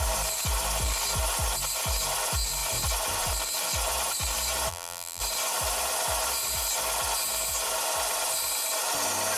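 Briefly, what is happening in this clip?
Proxxon benchtop band saw running steadily while a thin painted wooden strip is fed through the blade and cut into short pieces, one quick cut after another.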